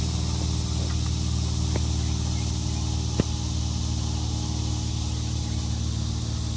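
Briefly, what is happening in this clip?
Steady outdoor background of a low, even hum and a high, even hiss.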